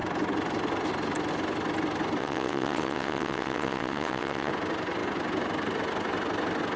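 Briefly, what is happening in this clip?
Massey Ferguson 65 tractor's engine running steadily as the tractor is driven along, heard from the driver's seat.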